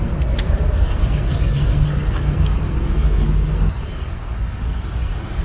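Steady low rumble of distant traffic that eases off about three and a half seconds in, with a few faint ticks over it.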